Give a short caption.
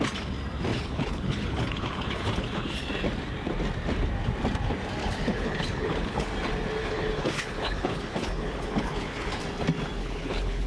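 Electric interurban train (Chicago, Aurora & Elgin car 309, two cars) rolling past, its wheels clicking over rail joints and switches.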